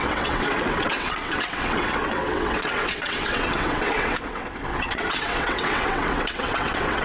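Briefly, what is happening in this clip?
Clay roof tiles clinking, clattering and breaking as they are worked loose and dropped from an old tiled roof, many sharp knocks over a continuous rustling clatter. A steady low hum runs underneath.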